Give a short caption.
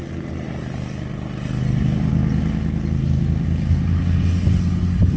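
Zero-turn riding mower's engine running steadily while cutting grass.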